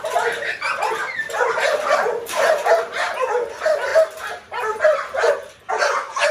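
Pit bull–type dogs barking and yipping almost without pause as they bite and tug at a wooden pole, with a brief lull about five and a half seconds in.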